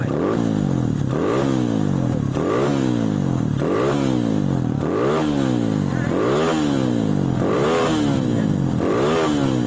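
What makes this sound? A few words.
motorcycle exhaust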